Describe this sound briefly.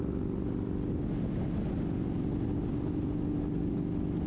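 Motorcycle engine running steadily at highway speed under loud wind rush.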